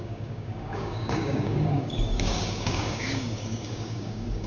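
Badminton play in an indoor hall: a few sharp racket hits on the shuttlecock between about one and three seconds in, with two brief high squeaks like shoes on the court floor, over a murmur of voices in the hall.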